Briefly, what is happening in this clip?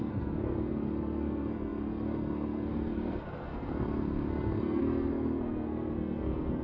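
A motor vehicle's engine running hard, its pitch stepping up and down again and again with brief drops in between.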